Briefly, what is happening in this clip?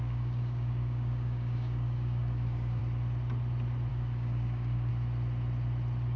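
Bucket truck engine running steadily at idle, a constant low hum.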